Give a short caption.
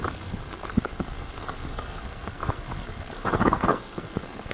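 Hoofbeats of a gaited horse moving along a sandy track: soft, quick, irregular footfalls, with wind rumbling on the microphone.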